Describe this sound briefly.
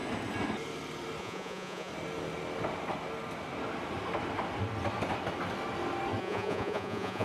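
Odakyu Line electric commuter trains passing over a level crossing, wheels clattering over the rail joints with some wheel squeal.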